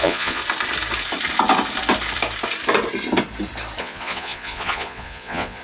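Salmon fillets sizzling in sesame oil in a frying pan, with a utensil scraping and tapping the pan as the fish is worked loose from the sticking surface. The sizzle is strongest at first and thins out a little past halfway.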